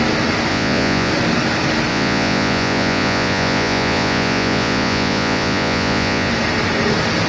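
Roll-to-roll film coating machine running: a steady machine hum with fan-like air noise and a faint low drone.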